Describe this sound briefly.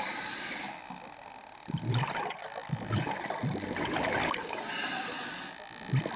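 Scuba regulator breathing underwater.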